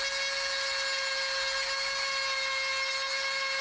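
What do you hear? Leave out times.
High-speed rotary tool with a pink grinding stone grinding a moulded bump off a PVC pipe fitting, its motor giving a steady high-pitched whine throughout.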